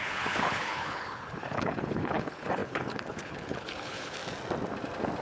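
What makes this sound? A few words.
car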